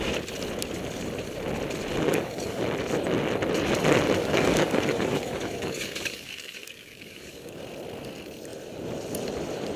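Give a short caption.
Mountain bike riding fast down a rough dirt woodland trail, heard from a helmet-mounted camera: steady tyre noise over dirt and leaves with wind buffeting the microphone, and frequent small rattles and knocks as the bike hits bumps.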